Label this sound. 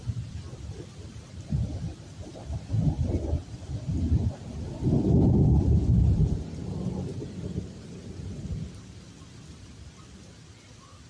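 thunder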